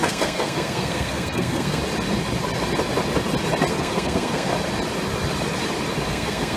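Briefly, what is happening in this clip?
Freight train cars rolling past: a steady rumble and clatter of steel wheels on the rails.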